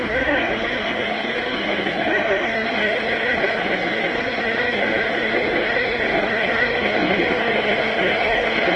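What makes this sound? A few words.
white noise machine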